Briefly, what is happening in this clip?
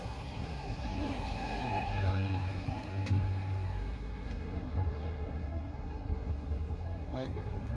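Chairlift running: a steady low rumble.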